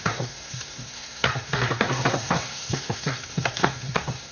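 Chopped spinach sautéing in a pan: a steady sizzle, with frequent scrapes and taps of a utensil against the pan as it is stirred.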